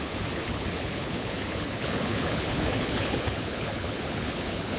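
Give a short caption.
Small mountain-creek waterfalls and cascades, water rushing and splashing into pools in a steady roar.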